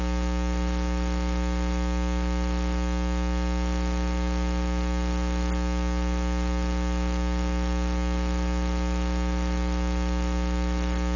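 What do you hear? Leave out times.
Steady electrical mains hum, a low buzz with many evenly spaced overtones, over a constant hiss; it never changes.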